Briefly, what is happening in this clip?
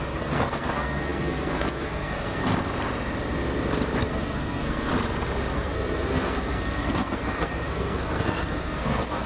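Takeuchi compact excavator's diesel engine running under load, with a thin steady high whine, as it digs out and swings buckets of broken riprap rock and muddy sediment. Rocks knock and clatter against the steel bucket again and again.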